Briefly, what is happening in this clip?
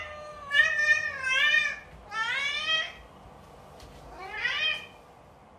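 Long-haired domestic cat meowing over and over.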